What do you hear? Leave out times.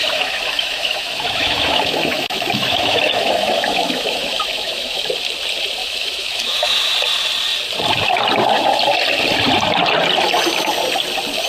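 Scuba diver's regulator exhaust underwater.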